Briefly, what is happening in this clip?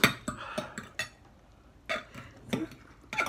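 Cutlery clicking and scraping against dishes while eating spicy instant noodles, in quick irregular clinks.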